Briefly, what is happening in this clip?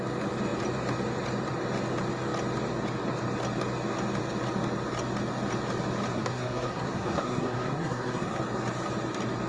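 Fiori self-loading concrete mixer's diesel engine running steadily under load as its hydraulic loader arm lifts a full bucket up to the drum, with a steady whine over the engine noise.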